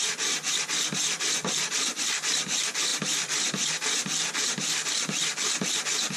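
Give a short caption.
Wilkinson Sword scissor blade being sharpened with fast, even back-and-forth strokes on a metal sharpening plate: a continuous scraping rasp of steel on abrasive.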